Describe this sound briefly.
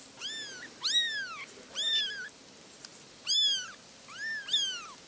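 Very young kittens mewing.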